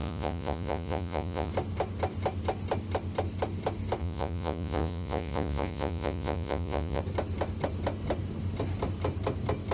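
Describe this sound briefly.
Diesel engine running at a steady speed.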